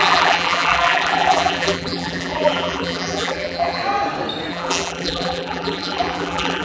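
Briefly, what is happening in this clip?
A basketball being dribbled and bounced on a hardwood gym floor during play, with voices shouting and calling. The sound echoes in a large gym hall.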